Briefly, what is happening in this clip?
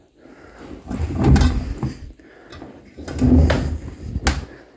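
Laundry being pulled by hand out of a front-loading washing machine drum and dropped into a plastic basin.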